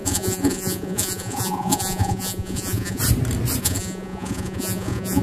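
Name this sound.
spray can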